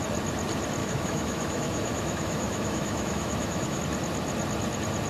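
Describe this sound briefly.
Steady low rumble of motor vehicle noise in a parking lot.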